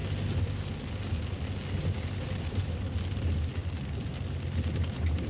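Steady low drone of an ambulance's engine and tyres on a wet road, heard from inside the cabin, with rain falling on the vehicle's roof and windows.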